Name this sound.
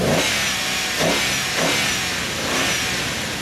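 RC excavator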